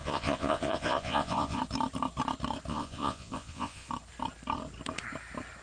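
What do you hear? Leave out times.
Domestic pig grunting close up.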